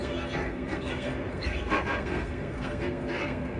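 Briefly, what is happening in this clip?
Interior of a Class 334 electric multiple unit running at speed: a steady hum from the traction motors, with two held tones, over the rumble of the wheels on the track. A few brief clatters come from the wheels over rail joints.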